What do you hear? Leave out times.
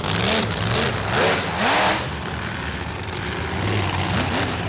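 Monster truck engine revving hard, its pitch climbing and falling again and again, loud throughout.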